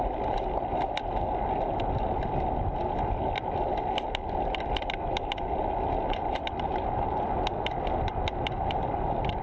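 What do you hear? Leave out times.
Riding noise picked up by an action camera on a moving bicycle: a steady rush of wind and tyre rumble, with many small clicks and rattles throughout.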